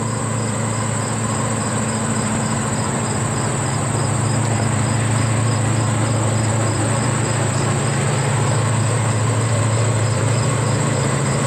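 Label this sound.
diesel locomotive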